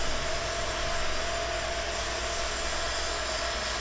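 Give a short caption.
Steady engine-like drone with a held mid-pitched whine over a low rumble, its loudness rising and falling irregularly.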